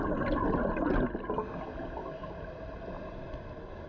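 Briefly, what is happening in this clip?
Scuba diver breathing through a regulator underwater, each exhaled breath bubbling out in a loud rush.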